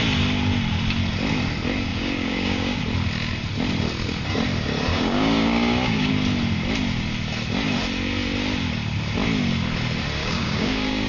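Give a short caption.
Enduro motorcycle engine under way, heard close up from the bike itself, revving up and down over and over as the throttle is worked.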